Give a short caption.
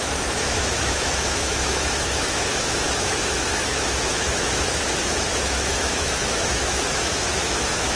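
Shallow, rocky creek rushing over stones in small rapids: a steady, unbroken rush of water.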